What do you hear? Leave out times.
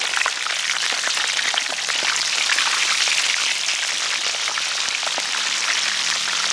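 Whole duck deep-frying in a wok of hot oil: a steady, dense crackle and sizzle of bubbling oil.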